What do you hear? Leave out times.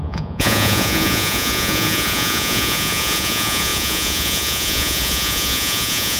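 Pneumatic air ratchet undoing a bolt on the car's underside.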